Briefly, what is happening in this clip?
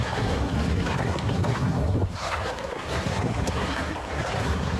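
Shallow seawater sloshing and splashing around legs as someone wades through it, with wind buffeting the microphone in low gusts.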